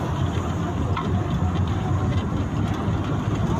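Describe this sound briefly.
A vehicle's engine running steadily, with the rumble and noise of it moving along the road.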